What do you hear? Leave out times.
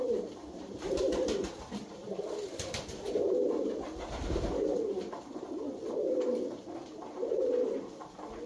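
Alföldi-Körösi tumbler pigeons cooing, many coos overlapping.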